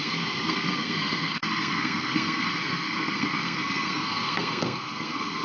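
Eureka Mignon Specialità electric flat-burr coffee grinder running steadily, grinding a dose of espresso beans into a portafilter. It cuts off near the end.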